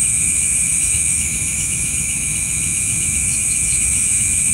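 Night insects chirping: a steady high trill and a rapid, evenly pulsed chirp, over a low rumble.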